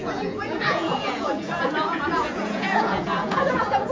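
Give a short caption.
Chatter of several people talking at once in a large room.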